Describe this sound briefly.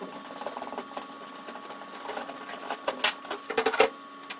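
Hand-held glue-tab dent puller being worked on an aluminium bonnet.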